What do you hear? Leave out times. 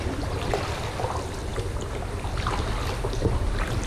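Kayak paddling: paddle blades dipping and splashing in the river water, with irregular drips and knocks, over a low steady rumble.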